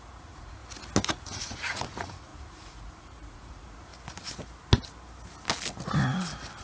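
Paper instruction leaflets being handled and flipped over: light rustles and scattered taps, with one sharp click about four and a half seconds in.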